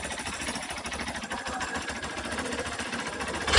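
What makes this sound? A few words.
motorcycle engine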